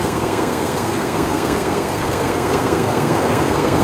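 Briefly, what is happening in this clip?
Steady rain falling on the forest, heard from under a trail shelter's roof.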